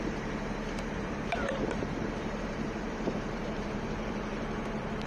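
Houseboat's engine running steadily with an even hum. Three sharp clicks come close together a second in.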